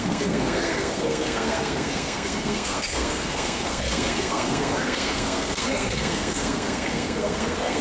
Murray Hill, New York City, New York, USA - empire state buiding
NYC, empire state building, observation deck 86th floor, inside;
NY, USA